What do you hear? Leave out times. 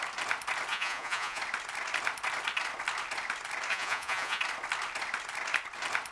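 Audience applause: many people clapping steadily.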